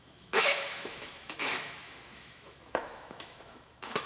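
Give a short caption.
Handheld packing-tape gun sealing a cardboard shipping box: about five loud, sudden pulls of tape off the roll, each fading away, with smaller clicks and rustles of the box between them.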